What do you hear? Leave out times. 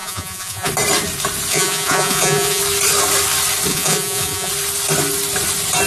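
Chopped carrots and peas sizzling in oil with fried onions in a steel kadhai, while a steel spoon scrapes and clinks against the pan and the plate, some strikes leaving a short metallic ring.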